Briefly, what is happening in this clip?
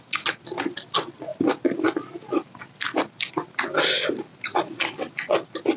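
Close-miked chewing and lip-smacking of mouthfuls of chicken biryani: an irregular run of short wet clicks and smacks, with soft squishing of rice as fingers mix it on a steel plate.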